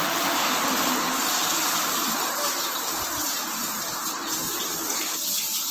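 A car driving past on the street, its engine and tyre noise fading away steadily as it moves off.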